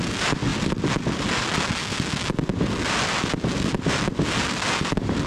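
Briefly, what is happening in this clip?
Fireworks display: a few bangs, a short lull.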